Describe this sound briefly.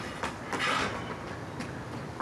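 A basketball bouncing on hard ground.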